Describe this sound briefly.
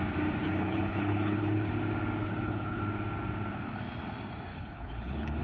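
1993 Volvo Autocar water truck's diesel engine pulling away.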